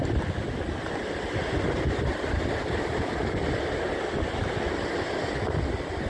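Wind buffeting the microphone in gusts, a steady rushing noise with irregular low rumbling.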